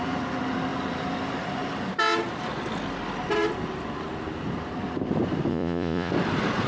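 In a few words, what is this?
motorcycle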